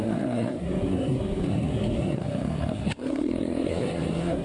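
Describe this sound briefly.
Dirt bike engine running hard along a trail, revs rising and falling as the rider works the throttle.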